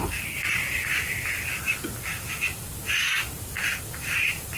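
Chalk scratching on a blackboard as digits and a line are written: faint, short, irregular strokes, the longest about three seconds in.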